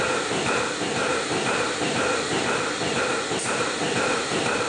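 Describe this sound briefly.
Milking machine running on a cow.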